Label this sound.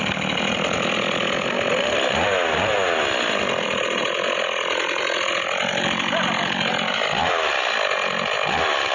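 chainsaw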